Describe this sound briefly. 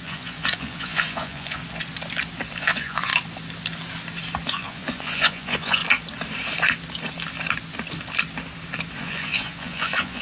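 Close-up chewing of a sticky orange Airheads taffy bar.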